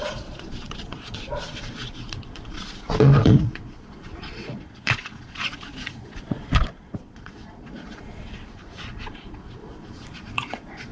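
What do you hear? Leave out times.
Handling noise from plastic walkie-talkies and their packaging: several sharp knocks and clicks as the hard cases are handled and set down.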